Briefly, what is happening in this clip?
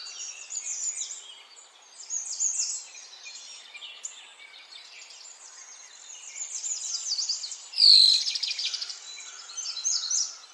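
Birds chirping and singing in repeated bursts of high calls.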